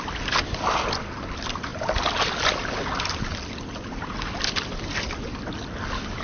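Steady low wind rumble on the microphone aboard a small boat at sea, with irregular splashes of water.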